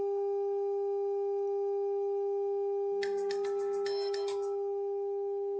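Steady 400 Hz sine test tone from a tone generator, played through a loudspeaker, holding one pitch throughout. A little past two and a half seconds in, a brief flurry of clicks and short higher beeps sounds over it for about a second and a half.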